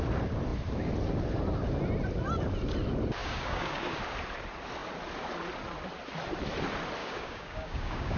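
Wind rumbling on the microphone over splashing shallow water. About three seconds in it cuts abruptly to a quieter wash of small waves on a sand beach, with lighter wind.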